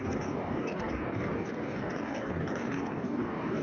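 Steady wind noise on the microphone of a motorbike underway, mixed with the bike's running and road noise.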